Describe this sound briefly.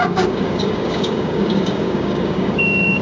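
Combine harvester's diesel engine running steadily.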